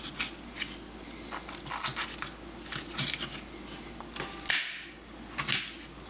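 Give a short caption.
Chef's knife slicing a chile pepper on a plastic cutting board: irregular sharp knocks of the blade on the board, with soft cutting rustles between them.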